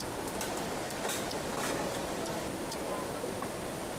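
Steady rush of stream water, with a few scattered light clicks of chopsticks and tableware on the dishes.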